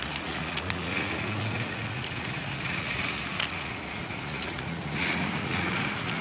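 Freight train of steel-loaded flatcars rolling past close by: a steady rumble of wheels on rail, with a sharp click every second or so as wheels cross rail joints.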